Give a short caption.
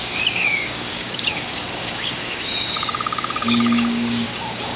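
Wild birds in African bush, many small birds chirping and trilling throughout.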